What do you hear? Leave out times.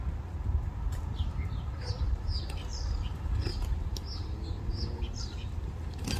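Scattered short, high bird chirps.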